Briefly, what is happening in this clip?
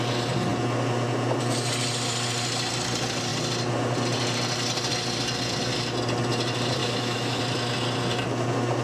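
Homemade wood lathe running with a steady motor hum while a hand-held turning tool hollows out the centre of a spinning wooden bowl blank.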